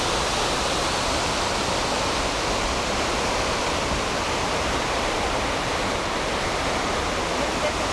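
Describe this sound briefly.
Salto de Eyipantla waterfall and the rapids below it: a steady, even rush of falling and churning water.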